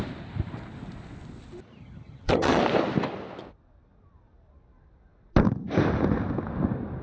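Plastic bottles bursting from acetylene gas pressure built up by calcium carbide reacting with water. There are two sharp, loud bangs about three seconds apart, each dying away over about a second.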